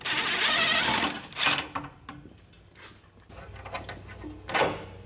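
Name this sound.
impact wrench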